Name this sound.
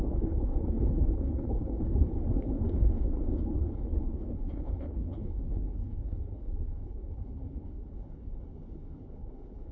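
car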